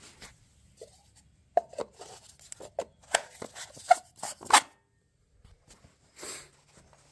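A hand handling the rear PTO stub and hitch parts of a Kioti CK3510 compact tractor, with the engine off: a quick run of sharp clicks and knocks from about two to five seconds in, then a single duller thump.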